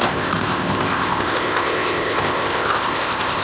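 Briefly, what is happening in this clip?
OO gauge model freight train running past on the track: a steady rumble of small wheels on rail and the locomotive's motor, growing brighter as the wagons roll by close.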